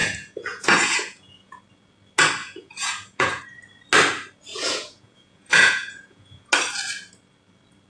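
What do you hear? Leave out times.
A metal spoon clinking and scraping against a ceramic plate while eating rice: about a dozen sharp clinks and short scrapes at uneven intervals.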